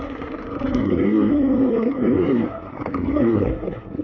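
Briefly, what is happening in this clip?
Beta enduro motorcycle engine revving up and dropping off again and again while riding rough off-road terrain, with brief lulls between throttle bursts.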